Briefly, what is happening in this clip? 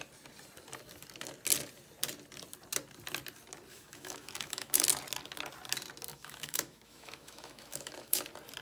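Steel marbles clicking and clattering through a laser-cut wooden marble-run kit as its wooden gears and ball lift turn: many irregular sharp clicks, some much louder than others.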